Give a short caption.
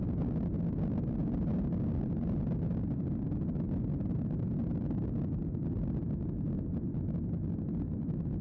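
Boeing 737-800's CFM56-7B turbofan engines at takeoff thrust, heard from inside the cabin.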